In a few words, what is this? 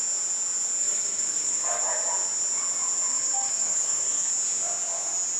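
cicada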